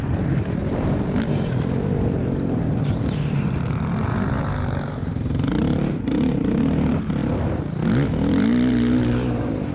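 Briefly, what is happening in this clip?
Motocross bike engine heard from on board, its pitch rising and falling over and over as the rider accelerates and backs off around the dirt track.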